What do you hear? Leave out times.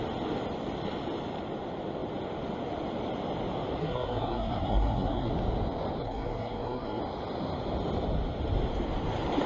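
Sea surf washing over a rock ledge: a steady rush of breaking waves and foam, swelling and easing. Wind buffets the microphone.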